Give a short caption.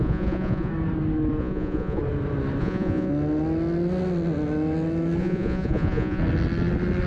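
Aprilia RS 125 motorcycle engine revving hard, its pitch climbing and dropping again and again through gear changes and braking, over wind rush on the microphone.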